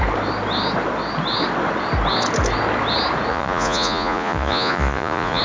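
Common chaffinch giving a short repeated call note, about two a second, over a steady background hiss.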